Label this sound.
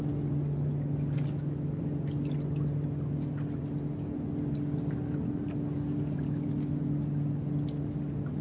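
boat engine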